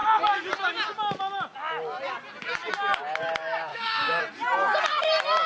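Several voices shouting and calling out across a football pitch, loud and high-pitched, overlapping throughout, with a number of short sharp knocks among them.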